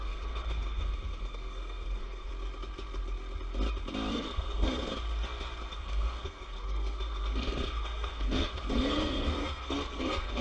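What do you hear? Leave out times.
Dirt bike engine revving up and down again and again as the throttle is opened and closed along a twisting woods trail, heard from a camera mounted on the bike, over a heavy low rumble.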